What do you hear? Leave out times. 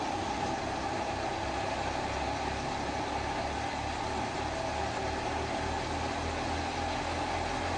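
Fiat 480 tractor's diesel engine running steadily while powering a wheat thresher.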